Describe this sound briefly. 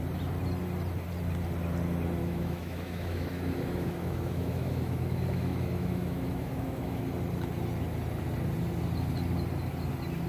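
Outboard boat engine idling, a steady low hum at an even pitch.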